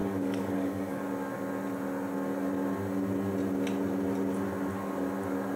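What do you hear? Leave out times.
Small electric motor and reduction gearing of a 2mm-scale model shunting tractor whirring steadily as it drives, a constant multi-toned hum with a few faint ticks.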